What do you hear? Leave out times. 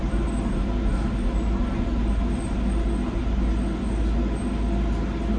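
Docklands Light Railway train running along the track, heard from inside the carriage: a steady rumble of wheels on rail with a low, even motor hum.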